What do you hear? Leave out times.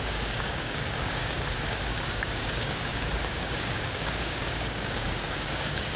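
Steady rain falling under a tree onto wet ground and a puddle, with scattered single drops ticking through the hiss.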